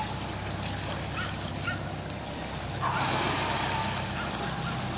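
Steady low hum of a boat engine running at idle over the wash of open water. About three seconds in comes one long drawn-out call that falls in pitch and then holds.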